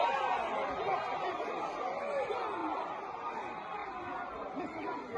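Football crowd of many voices shouting and calling at once, louder just after the start, as the crowd reacts to play in the goalmouth.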